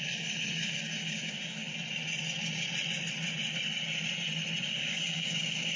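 A steady engine hum, as of an engine idling, holding level without change.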